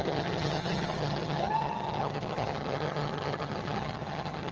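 Automatic car wash's spinning cloth brushes scrubbing against the car's side window and mirror, heard from inside the car as a loud, steady slapping and spraying wash of noise. A short held high tone sounds once about two seconds in.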